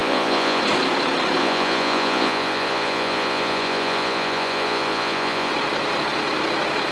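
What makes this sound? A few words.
truck engine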